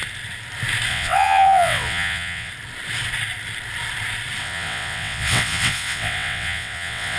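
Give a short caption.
Skis hissing through deep powder with wind rushing over a body-worn action camera's microphone. A few short whoops from the skier rise and fall in pitch over the noise, one of them a quick string of yelps.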